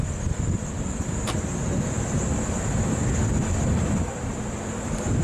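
Wind buffeting the microphone in gusts, a loud low rumble that swells and fades, with a steady high hiss underneath and a single sharp click about one and a half seconds in.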